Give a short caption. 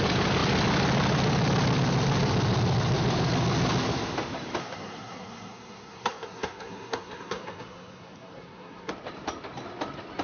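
Diesel locomotive approaching and passing: its engine grows steadily louder with a high whine that climbs in pitch, peaks.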